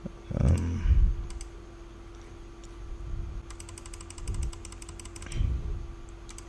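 Computer mouse scroll wheel clicking, a quick even run of light ticks lasting about two seconds midway. A steady faint hum runs throughout, and there is a brief muffled low sound about a second in.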